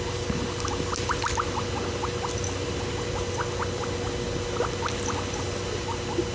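Guinea pig making soft, short rising squeaks, bunched together about a second in, then sparser and fainter. A faint steady hum lies underneath.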